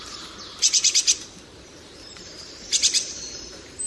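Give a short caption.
Small songbirds calling: first a series of loud, high, rapid chattering bursts.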